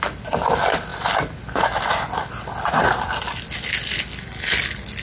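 A small plastic packaging bag crinkling and being torn open by hand, in scattered quiet rustles and crackles.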